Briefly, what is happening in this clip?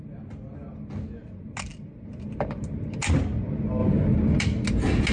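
Metallic clicks and clacks of an FMK 9C1 Gen 2 9mm pistol being worked by hand, the slide racked to clear a spent case that failed to extract.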